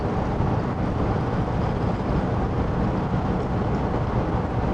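Water poured from a glass bottle into a glass carafe with ice and lemon peel, over a steady low rumble of background noise.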